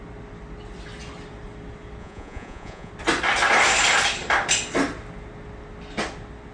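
Refrigerator door ice dispenser dropping ice into a mug: a loud rattling rush for about a second halfway through, then a few short clatters of cubes, and one more near the end.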